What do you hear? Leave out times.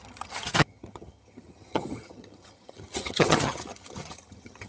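Rustling of clothing and a bag and a few soft knocks as a person gets into a small hatchback and sets a bag down inside.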